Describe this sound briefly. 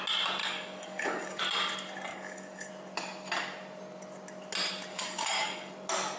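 Glass server clinking and knocking against the steel rods, nuts and bolts of a cold drip coffee tower as it is fitted in place beneath the drip valve: a string of irregular sharp clinks, several in quick succession.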